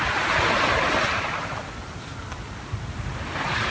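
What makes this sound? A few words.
ocean waves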